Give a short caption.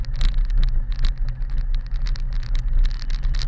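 BMW K1100LT motorcycle's inline-four engine running steadily at low speed, with many short knocks and rattles as it rides over the cobbled street surface.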